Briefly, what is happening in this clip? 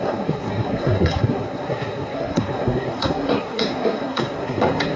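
Meat cleaver chopping goat meat and bone on a wooden chopping block.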